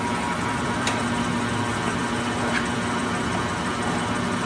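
Blanchard 18-36 vertical spindle rotary surface grinder running with its incremental power downfeed engaged: a steady machine hum from the 25-hp spindle motor and rotating table, with two faint ticks about a second in and near three seconds in.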